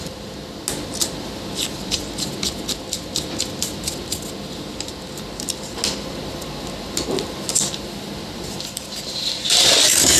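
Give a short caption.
Scattered small clicks and taps of a laptop being put back together: plastic case parts pressed into place and screws driven with a hand screwdriver.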